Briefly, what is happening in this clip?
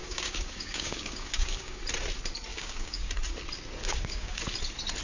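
Footsteps on a dirt lane with rustling, irregular clicks and soft low thumps from a person walking while filming.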